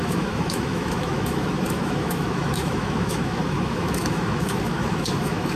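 A person chewing a chicken sandwich: irregular faint wet mouth clicks, about two a second, over a steady low background rumble.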